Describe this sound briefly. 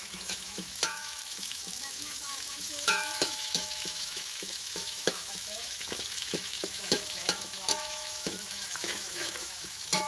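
Chopped garlic and spring onions sizzling in hot oil in a metal wok. A metal spatula stirs them, scraping and clinking against the pan, and some strikes ring briefly.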